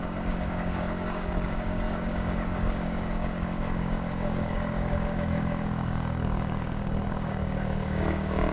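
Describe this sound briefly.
Yamaha XSR155's 155 cc single-cylinder engine running steadily under way, with wind noise on the helmet-mounted microphone.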